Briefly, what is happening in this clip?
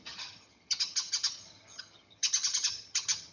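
Eurasian tree sparrow chattering.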